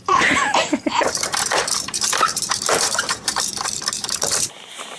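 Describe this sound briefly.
A baby laughing.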